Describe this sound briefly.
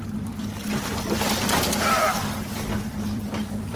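A boat engine idles with a steady low hum.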